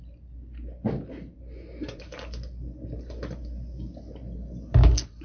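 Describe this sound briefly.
A person chewing a large last mouthful of pepperoni pizza close to the microphone, with many small mouth clicks, over a low steady hum.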